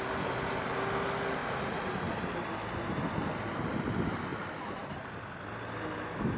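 Kubota M6040 tractor's four-cylinder diesel engine running steadily under load, pulling a trailer piled with rice sacks through deep mud.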